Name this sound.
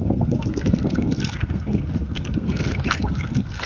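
water splashing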